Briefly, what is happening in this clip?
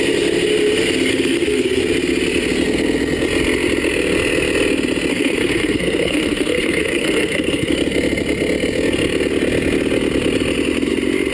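Kawasaki KDX200 two-stroke single-cylinder dirt bike engine with a straight-through, fiberglass-packed silencer, running under way.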